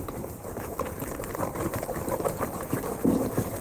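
Wire balloon whisk beating drop scone batter in a ceramic mixing bowl: a quick, uneven run of wet slaps and taps of the wires against the bowl, with one louder knock a little after three seconds. The milk is being beaten into the batter to thin it to a dropping consistency.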